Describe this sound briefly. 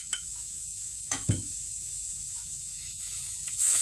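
A spoon clicks a few times against an aluminium cooking pot of milk and coconut paste.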